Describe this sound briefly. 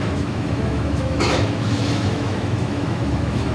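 A sheet pan being slid into a wall oven and the oven door being shut.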